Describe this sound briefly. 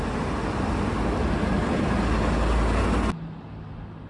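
A road vehicle going by in the street: a steady noise that grows louder as it nears.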